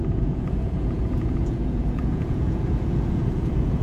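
Semi-truck cab interior at highway speed: steady low rumble of the engine and road noise, with a faint steady hum through it.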